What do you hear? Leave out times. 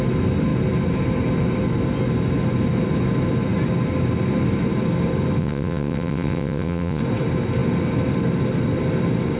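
Cabin noise of a jet airliner taxiing.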